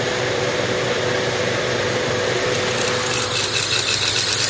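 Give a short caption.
Used inverter-drive refrigeration compressor running off a VFD with a steady hum and heavy vibration. The owner suspects it is slugging liquid refrigerant and that the compressor may be bad.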